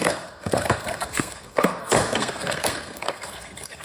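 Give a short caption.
Stiff plastic-and-cardboard toy packaging being pried and twisted by hand: irregular clicks, crackles and knocks as the clear plastic shell flexes against a toy car held fast inside.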